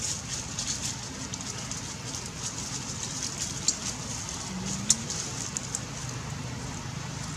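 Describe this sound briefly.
Scattered crackles of dry leaves as monkeys move and handle plants over a leaf-littered floor, over a steady low background rumble.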